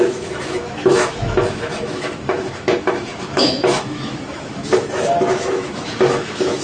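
Chalk writing on a chalkboard: a faint, irregular run of short taps and scratches as letters are formed.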